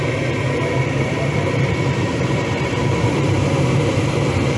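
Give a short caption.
Old gas furnace running, its burners firing and its newly fitted draft inducer motor turning: a steady low rumble with a faint, even high hum. The furnace is firing again after the inducer was replaced.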